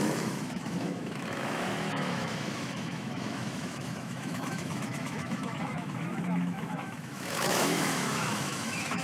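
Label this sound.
motorcycle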